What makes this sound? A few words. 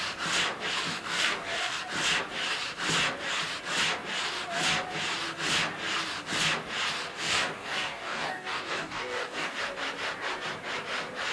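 sanding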